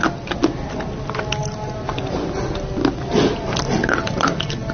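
Slate pencils bitten and chewed with the front teeth: sharp, irregular crunches and snaps, a few light ones at first and a louder cluster in the last two seconds.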